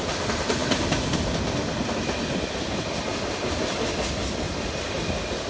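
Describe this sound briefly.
Freight cars of a passing train, mostly covered hoppers, rolling by on steel wheels.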